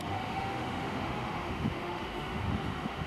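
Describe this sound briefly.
Marine Liner electric multiple unit pulling away from a station: the traction motors' inverter whine climbs steadily in pitch as the train gathers speed, over a running rumble of wheels on rail.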